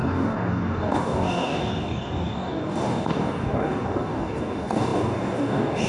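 Tennis ball being struck by rackets and bouncing on a hard court during a rally: a handful of sharp pops one to two seconds apart, the sharpest about five seconds in, over a steady low rumble.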